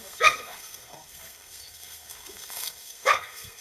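Dog barking twice, two single short barks about three seconds apart.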